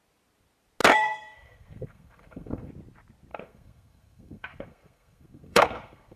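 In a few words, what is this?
handgun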